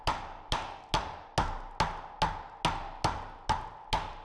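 Steady hammer blows on a wooden plank held over an engine part to drive it into place, about two a second. Each blow is a sharp knock followed by a brief ring.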